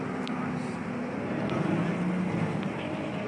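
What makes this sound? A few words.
car engine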